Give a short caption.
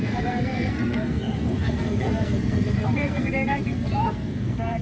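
Outdoor voices of several people talking and calling at a distance, over a steady low rumble.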